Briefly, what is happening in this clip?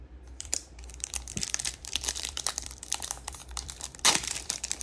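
Foil Topps Chrome card pack wrappers being torn open and crinkled, in three bouts of crackling with short pauses between, over a low steady hum.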